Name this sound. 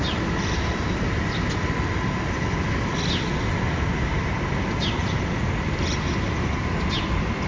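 bird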